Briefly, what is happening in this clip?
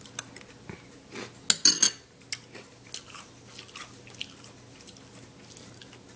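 A person chewing a mouthful of Reese's Puffs cereal, making irregular crunches.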